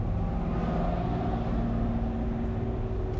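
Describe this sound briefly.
Steady low rumble of wind and road noise on a bicycle-mounted GoPro's microphone as the bike rides along.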